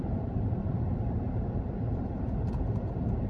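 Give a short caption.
Steady low rumble inside a car's cabin as it creeps along in heavy traffic: engine and road noise, with a few faint ticks.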